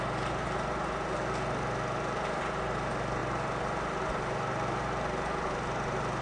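Steady mechanical hum and hiss of a 16mm film projector running, with a low drone underneath.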